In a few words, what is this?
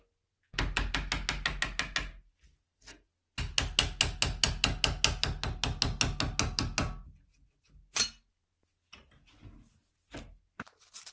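hammer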